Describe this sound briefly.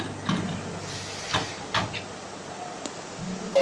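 Mangal aluminium pressure cooker lid being fitted and closed on the pot: a string of irregular metal clicks and knocks.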